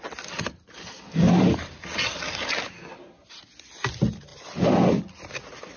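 A nylon storage bag and its foam padding rustling and scraping as folded table parts are pulled out by hand. Two louder, low, short sounds come about three seconds apart.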